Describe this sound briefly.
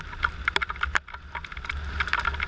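Riding noise from a Suzuki Burgman 650 maxi-scooter at speed on a wet road in the rain: steady wind rumble on the camera microphone with tyre hiss. Frequent sharp ticks run through it, typical of raindrops striking the camera.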